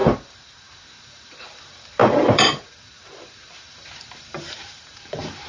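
Wooden spatula scraping and knocking against a non-stick wok while stir-frying sliced cabbage and peppers over a faint sizzle. There is a short scrape at the very start and a louder double scrape about two seconds in, then lighter stirring strokes.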